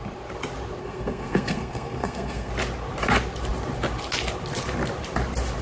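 Hands handling a cardboard drill box and fiddling with the tie on its carry handle: light rustling with a few scattered clicks, the sharpest about three seconds in.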